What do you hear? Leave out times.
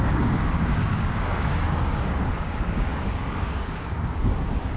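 Steady low rumble and hiss of wind on the microphone, with no distinct events.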